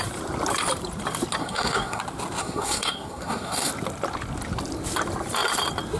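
Irregular clicks and light knocks from a spinning reel and rod being handled.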